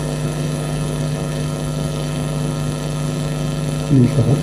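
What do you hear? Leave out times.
Steady electrical mains hum, a stack of even tones with no change.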